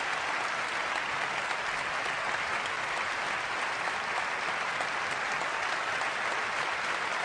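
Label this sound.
audience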